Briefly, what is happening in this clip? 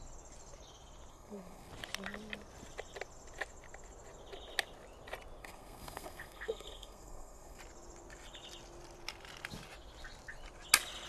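Jungle insects buzzing steadily with short, repeated chirping calls, over scattered sharp clicks and knocks as utensils and sticks are handled at a small cooking fire.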